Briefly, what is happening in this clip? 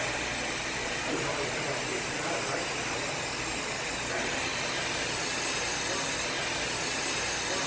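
Steady, faint machinery hum with an even hiss from a perc dry-cleaning machine, with a few soft knocks as the leak detector is worked around the valve fittings.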